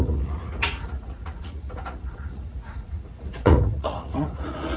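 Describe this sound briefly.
Scattered light clicks and knocks of parts being handled.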